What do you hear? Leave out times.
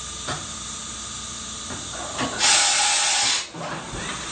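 Steady hiss around an idle Kitamura vertical machining center.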